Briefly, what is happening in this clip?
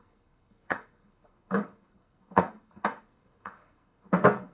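A white PVC pipe knocking and scraping against a red 5-gallon plastic bucket as it is pushed and worked through a freshly drilled hole in the bucket.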